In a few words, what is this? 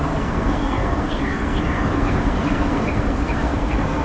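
fish splash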